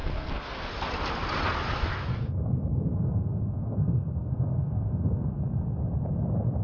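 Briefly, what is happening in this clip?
Storm noise of strong wind and heavy rain.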